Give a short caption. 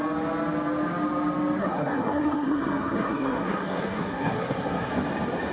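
Czech Railways class 362 electric locomotive pulling passenger coaches out of the station, its traction drive giving a whine of several tones that rise in pitch as it picks up speed, over the rumble and clatter of the coaches' wheels. The sound fades as the train leaves.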